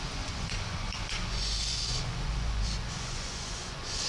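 A man eating spicy instant noodles with a fork. There are a few sharp clinks of metal fork on plate in the first second and a half, then wet, hissy mouth sounds of chewing and slurping twice, over a steady low hum.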